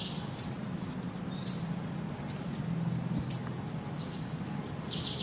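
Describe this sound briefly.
Small birds chirping and singing.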